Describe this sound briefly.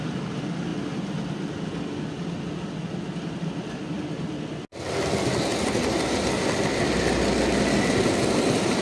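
OO gauge model freight train rolling along the track: a steady rumble and clatter of the wagons' wheels on the rails.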